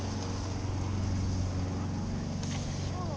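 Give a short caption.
Steady rushing noise and low hum of a bike ride in motion, with wind on the microphone.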